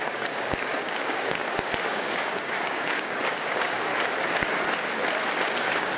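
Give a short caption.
Large audience applauding steadily, many hands clapping at an even level throughout.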